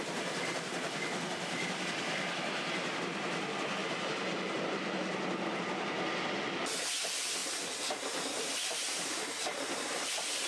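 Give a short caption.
Steam locomotive hauling a train, with steady running noise and steam hiss.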